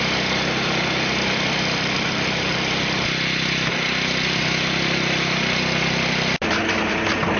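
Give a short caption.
Small engine of a portable hydraulic rescue-tool power unit running steadily, with scattered sharp cracks from a car body being cut by a hydraulic cutter.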